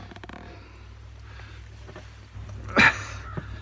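Wind rumbling on a phone microphone with faint handling noise and clicks, and one short loud burst of handling noise about three seconds in, as a heavy catfish is lifted on a fish grip.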